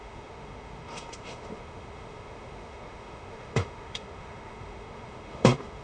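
A few sharp clicks from handling a plastic valve and tubing: two small ones about three and a half seconds in and a louder one near the end, over a quiet background with a faint brief hiss early on.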